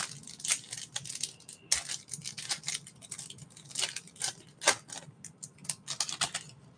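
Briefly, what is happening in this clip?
Foil trading-card pack wrapper being torn open and crinkled by hand.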